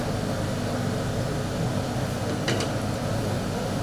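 Steady whirring hum and rush of kitchen equipment, with a short metallic clink about two and a half seconds in.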